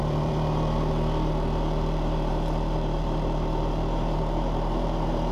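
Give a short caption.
2014 Linhai Big Horn 400 UTV's single-cylinder engine running at a steady speed as the machine is driven.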